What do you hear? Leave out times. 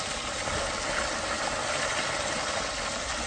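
Water splashing and gushing steadily as a homemade PVC pump with a 775 DC motor runs submerged and throws out a jet of water.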